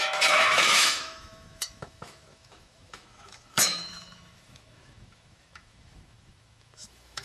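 Stainless steel drip pan clattering and ringing against the steel rod of a vertical rotisserie spit as it is slid into place. About four seconds in comes one sharp metal clank that rings on, and near the end a few light metallic clicks as a spit fork is clamped on the rod.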